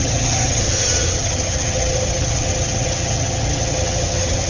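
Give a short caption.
Skid-steer loader engine idling steadily nearby, a loud, even low rumble.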